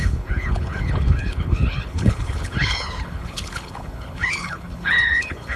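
A flock of waterbirds calling: many short, high calls that rise and fall, overlapping one another, over a low rumble.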